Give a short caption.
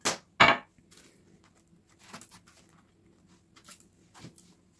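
Crusty bread lids being handled: picked up off a parchment-lined baking tray and set on top of bread bowls.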